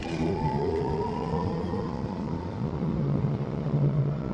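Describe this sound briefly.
Bombardier NGT12 low-floor tram pulling away, its traction motors giving several rising whines as it speeds up and passes. Later a Tatra tram set runs in.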